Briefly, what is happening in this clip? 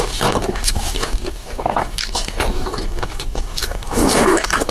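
Close-miked eating sounds of lamb intestines in chili oil: biting, chewing and wet squelching, irregular and continuous.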